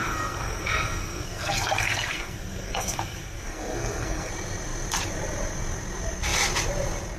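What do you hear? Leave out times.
Water and chopped ingredients going into a stainless steel saucepan: liquid splashing, with several sharp clinks and knocks scattered through.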